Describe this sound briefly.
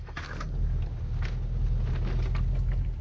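Range Rover Sport crawling over a rocky creek bed: a low rumble with scattered knocks and crunches from the tyres and underbody working over loose stones and boulders.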